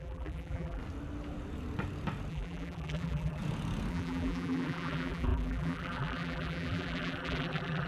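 Street traffic: a motor vehicle draws near, its engine and tyre noise growing louder over the second half.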